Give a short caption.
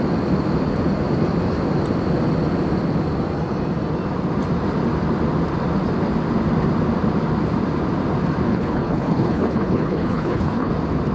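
Steady cabin noise of an Airbus A319 in cruise: a continuous rush of airflow and jet-engine noise.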